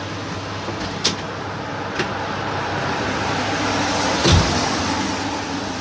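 Steady running noise of a commercial rotisserie chicken grill and its kitchen, with two light clicks about one and two seconds in and one loud knock about four seconds in.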